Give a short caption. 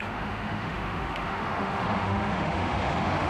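A car going by on the street.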